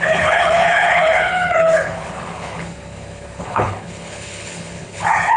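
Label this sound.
rooster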